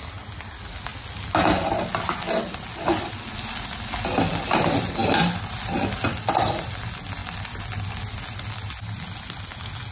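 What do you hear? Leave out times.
A wooden spatula stirs and scrapes masala idli pieces in a non-stick pan over a faint frying sizzle, in quick uneven strokes.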